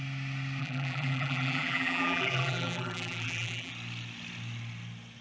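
Embraer Corisco single-engine propeller plane running past close by on the ground. Its engine tone drops in pitch between one and a half and three seconds in as it passes, loudest at that moment, then fades away.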